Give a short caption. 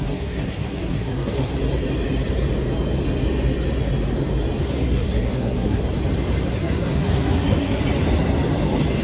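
CSX manifest freight train's cars rolling past on the rails: a steady rumble of steel wheels on track.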